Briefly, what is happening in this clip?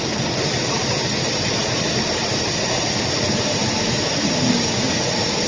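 3D printer filament extrusion line and its spool winder running: a steady mechanical hiss with a faint high whine, broken by a few brief clicks and knocks.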